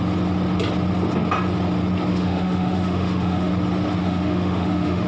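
Steady droning hum of commercial kitchen equipment, with two faint clicks about a second in.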